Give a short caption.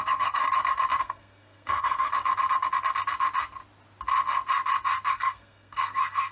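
Valve lapping in a Honda XL250S cylinder head: a hand lapping stick spins the valve rapidly back and forth on its seat, the grinding paste rasping between valve face and seat.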